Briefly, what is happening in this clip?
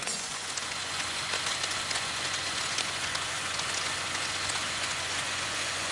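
Tractor running while a rear-mounted steel grader blade scrapes slush and gravel along a road, a steady gritty hiss with a couple of sharp knocks.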